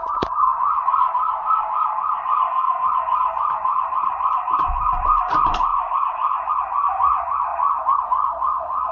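A loud, siren-like warbling tone that pulses about five times a second without a break, with a few faint high chirps near the end.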